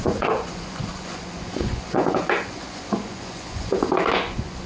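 Clear plastic food boxes and lids being wiped with a tissue and handled, giving three short bursts of plastic rubbing and clattering.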